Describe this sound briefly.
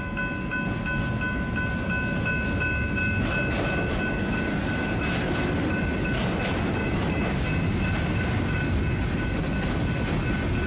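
Railroad grade-crossing bell ringing with an even, rapid beat while a freight train shoves its cars toward the crossing.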